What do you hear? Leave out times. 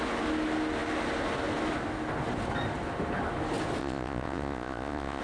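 JR 115 series electric train running at speed: a steady hum of traction motors and gears at a few fixed pitches over the rush of wheels on rail.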